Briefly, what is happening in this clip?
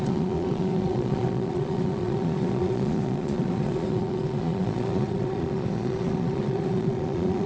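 Airbus A320's IAE V2500 turbofan engines running at low taxi thrust, heard inside the cabin over the wing: a steady drone with a constant whine and low rumble.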